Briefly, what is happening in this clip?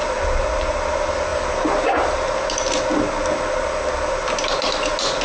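Irregular sharp metallic clicks and clinks, some single and some in short runs, as a ratcheting wrench and the steel mold and claw parts are handled on a desktop injection molding machine. A steady faint hum runs underneath.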